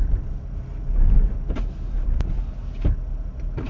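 Car driving, heard from inside the cabin: a steady low road and engine rumble, with a few sharp clicks or knocks spread through it.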